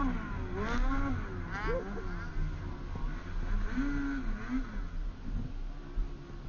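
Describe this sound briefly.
Snowmobile engines revving up and down in repeated blips.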